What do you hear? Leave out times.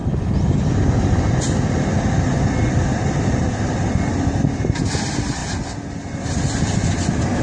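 Caterpillar 320D tracked excavator's diesel engine and hydraulics working steadily under load as it digs soil and swings full buckets over to a dump truck.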